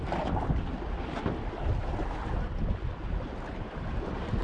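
Wind buffeting the microphone over the wash of sea waves around a small boat, with a couple of brief splashes about half a second and one and a half seconds in.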